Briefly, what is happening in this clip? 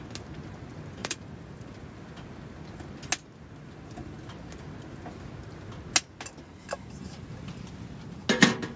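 Wood fire in a small stove crackling.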